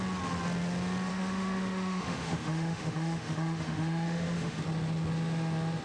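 Snowmobile engine running steadily under way, its pitch stepping down slightly about two seconds in as the throttle eases.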